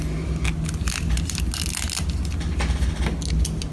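Plastic action figure being handled and set down on a wooden table: a series of small sharp clicks, with a brief patch of rubbing noise about halfway through.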